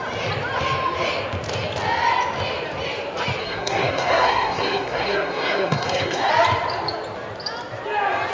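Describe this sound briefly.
Live basketball game sound in a gym: the ball bouncing on the hardwood and sneakers squeaking, under shouting from players and crowd.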